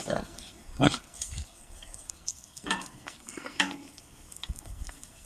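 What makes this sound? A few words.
pig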